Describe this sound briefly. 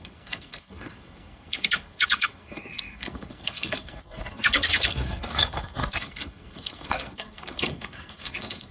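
Dark-eyed juncos pecking and picking through sunflower seeds on a wooden platform feeder: bursts of dry clicks and seed rattling, with brief high chip notes.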